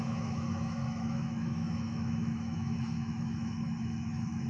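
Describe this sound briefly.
A steady low mechanical hum, like a motor or fan running.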